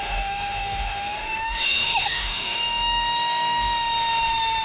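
Handheld rotary tool with a cutoff wheel running at speed with a steady high whine that rises slightly about a second in. The wheel is grinding the ground electrode of a spark plug to side-gap it.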